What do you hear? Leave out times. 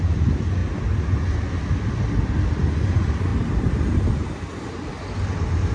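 Rainy city street ambience.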